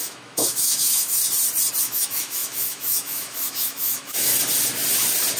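Sandpaper on a firm flat hand block rubbing back and forth over a primed, body-filled metal panel of a 1951 Vendo 39 Coke machine. This is dry block sanding of the primer coat in final prep before paint. The strokes come quickly, about three a second, with a brief pause just after the start.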